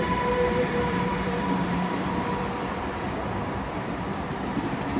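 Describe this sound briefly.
An EL18 electric locomotive hauling an SJ Nord passenger train past on departure.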